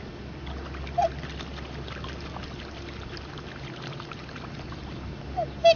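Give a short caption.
Black swans giving short, high, piping calls.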